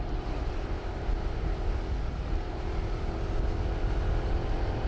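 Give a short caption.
Motorcycle riding at speed, the engine running at a steady note that shifts in pitch as the speed changes, under heavy wind and road rumble.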